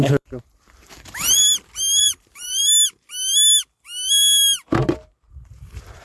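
A fox call, used to lure foxes in, sounding five high-pitched squeals in quick succession. Each squeal glides up and then holds its pitch, and the last is the longest. A short knock follows right after.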